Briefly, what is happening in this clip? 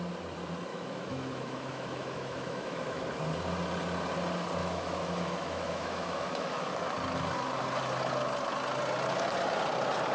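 Isuzu MU-X's 4JJ1 turbo-diesel engine running at low revs as the 4WD crawls slowly over sandstone rock on a bush track, its note swelling and easing with the throttle. There are a few sharp clicks along the way.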